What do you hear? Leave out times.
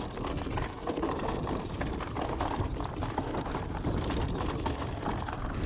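Mountain bike descending a rocky trail, heard from a camera mounted on the rider or bike: constant wind buffeting on the microphone over tyres rolling on rock and loose gravel, with the bike rattling and knocking over bumps.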